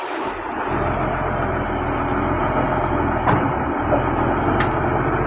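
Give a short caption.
Diesel engine of a heavy truck-mounted mobile crane running as the crane drives slowly.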